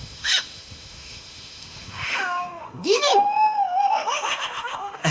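A cat meowing several times, in calls that rise and fall, mixed with a baby's squeals and laughter starting about two seconds in.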